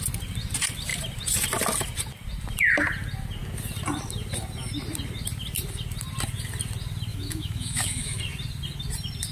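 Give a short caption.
Chickens clucking and small birds chirping outdoors, with scattered sharp knocks and clicks.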